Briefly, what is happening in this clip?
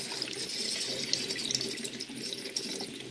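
Liquid gurgling and bubbling in a mason jar as air is sucked back through the tubing, drawing the liquid from one jar into the other: a mock suck-back like a fermenter pulls when it is cold-crashed.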